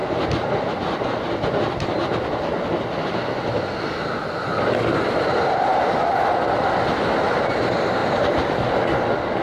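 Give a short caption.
JR Saikyo Line electric commuter train running at speed, heard from inside the front car: a steady rumble of wheels on rails with clickety-clack at the rail joints.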